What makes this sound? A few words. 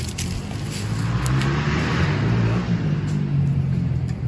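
wind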